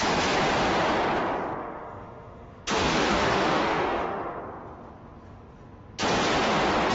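Three gunshots about three seconds apart in an indoor concrete shooting range, each loud enough to overload the recording, with a long echo dying away after each.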